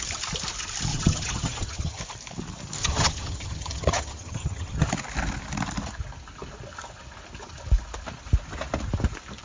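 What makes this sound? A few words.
trickling water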